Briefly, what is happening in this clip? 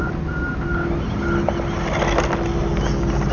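Small electric motors of radio-controlled scale crawler trucks whining as they climb a dirt mound.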